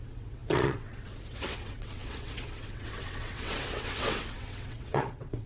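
Clear plastic packaging bag crinkling and rustling as it is pulled off a hair dryer and scrunched in the hands. There is a knock about half a second in and a sharp click near the end, the loudest sound.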